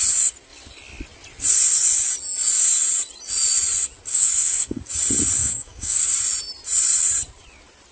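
Bar-winged prinia nestlings begging: a string of hissing, wheezy calls, each under a second long, following one another closely with two short pauses.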